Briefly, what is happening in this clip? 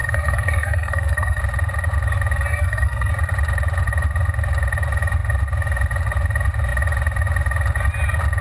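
Side-by-side UTV engine running steadily, a low rumble heard from inside the cab.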